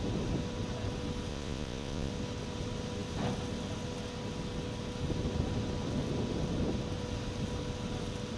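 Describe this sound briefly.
Fishing vessel's engine running steadily at sea: a low drone with a steady whine over it, mixed with wind and water noise.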